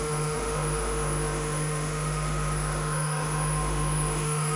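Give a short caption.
Steady electrical mains hum, a chord of unchanging tones over a low wavering throb, on the audio of a TV feed that has lost its signal.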